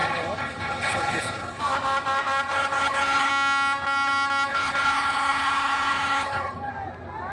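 A long, steady horn blast of about five seconds, starting about one and a half seconds in, with people's voices shouting before it.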